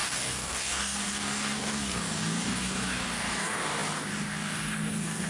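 An engine running, its pitch dipping and rising a few times, under a loud steady hiss.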